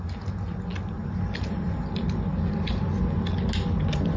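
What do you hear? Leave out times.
A kitten licking and nibbling at fur right beside the microphone: a run of small, irregular wet clicks and smacks over a low steady rumble.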